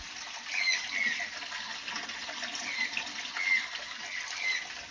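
Several short bird calls, spaced a second or so apart, which the speaker thinks are jays (gralhas), over a steady faint trickle of running water.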